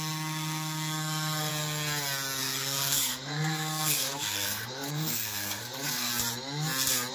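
A loud buzzy pitched tone that starts suddenly, holds one steady pitch for about two and a half seconds, then bends up and down again and again before cutting off abruptly.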